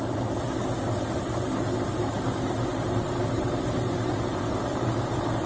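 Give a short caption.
Helicopter running at idle on its landing pad: a steady engine hum with a thin high whine.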